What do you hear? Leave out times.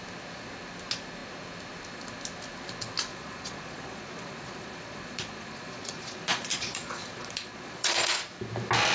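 Lock picks working inside a five-pin Master No. 160 brass padlock.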